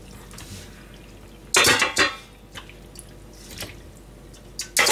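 Metal pots and pans clanking against each other and a stainless-steel sink, with water dripping. Two loud bouts of clattering, about two seconds in and near the end, with a few lighter knocks between.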